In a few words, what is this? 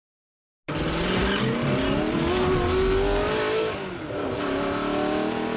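car engine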